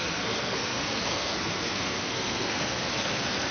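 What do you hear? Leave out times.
Fast, silty river water rushing through rapids: a steady, unbroken wash of white-water noise.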